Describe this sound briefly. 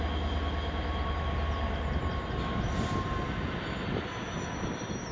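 GBRf Class 66 diesel locomotive's two-stroke EMD engine running with a deep drone as it leads a train of open box wagons round a curve.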